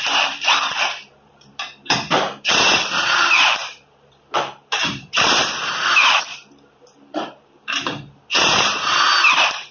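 Cordless impact wrench hammering the lug nuts off a truck's front wheel: four bursts of about a second and a half each, with a few short clicks in the pauses between them.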